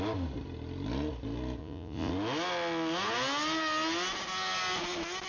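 Yamaha XJ6's 600 cc inline-four motorcycle engine blipped a few times. Then, from about one and a half seconds in, it is revved hard and held high with small dips in pitch, its rear tyre spinning in the pool water. The rush of spray thrown up by the wheel is heard along with the engine.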